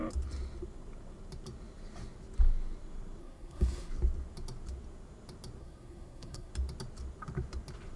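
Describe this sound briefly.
Computer mouse clicks and keyboard key presses, scattered and irregular, with a low hum underneath and a few louder dull thumps.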